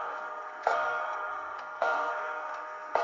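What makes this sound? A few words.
clock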